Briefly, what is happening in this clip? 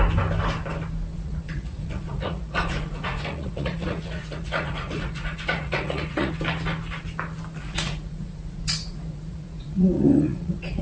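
Scissors snipping and paper rustling as a painted paper sheet is cut by hand, in short scattered snips and crinkles.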